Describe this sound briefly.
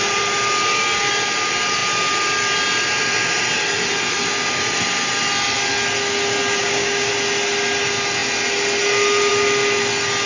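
Vacuum cleaner running steadily: a constant motor whine over a rush of air.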